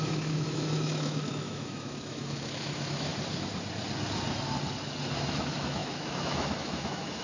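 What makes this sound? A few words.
train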